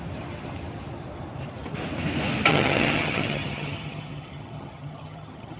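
Road traffic below: a vehicle passes, its noise swelling for about two seconds in and fading away over a steady background hum of traffic.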